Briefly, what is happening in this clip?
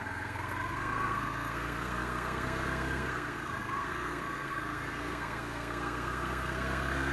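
Motorcycle engine putting along at low speed with a steady beat.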